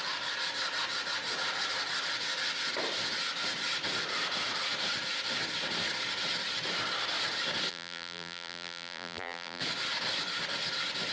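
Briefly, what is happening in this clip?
Sandpaper rubbed by hand over a filled RC jet intake-duct plug in rapid, steady back-and-forth strokes.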